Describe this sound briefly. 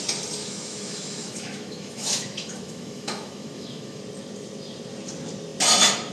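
Tap water running into a stainless-steel kitchen sink while dishes are washed by hand.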